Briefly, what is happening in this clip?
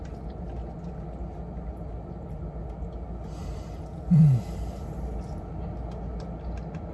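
Steady low hum inside a car cabin, with small clicks and rustles of people eating from takeaway packaging.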